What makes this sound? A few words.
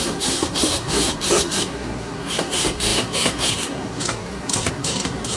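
servo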